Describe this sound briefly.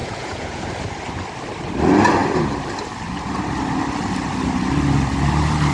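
Fast shallow river rushing over rocks.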